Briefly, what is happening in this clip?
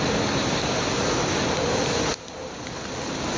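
Wheels rolling over rain-soaked asphalt, a steady wet hiss.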